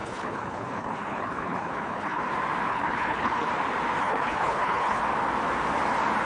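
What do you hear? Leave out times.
Steady road traffic noise with a haze of tyre and engine noise from passing vehicles.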